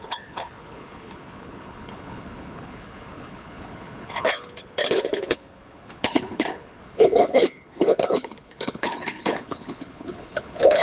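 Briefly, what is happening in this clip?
Nested metal camping pots and lids clinking, knocking and scraping against each other as the stacked billy-can cookset is taken apart piece by piece. The sound comes in clusters of sharp clanks.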